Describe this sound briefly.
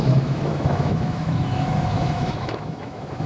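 Wooden abra water taxi's diesel engine running steadily under way, a low drone with wind on the microphone.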